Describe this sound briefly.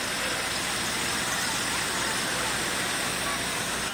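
Emergency rehab truck running at idle, a steady loud rumble and rush with no change. Faint voices in the background.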